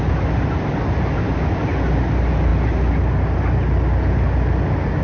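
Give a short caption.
Large exhaust ventilation fans of a broiler house, nine of them running together: a loud, steady drone with a strong low hum under an even rushing noise.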